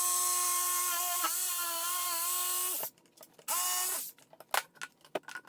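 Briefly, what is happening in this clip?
Corded jigsaw cutting a 3/4-inch alder board, running in bursts.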